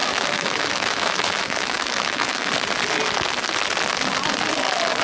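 Steady rain pattering: a dense hiss of many small drop ticks.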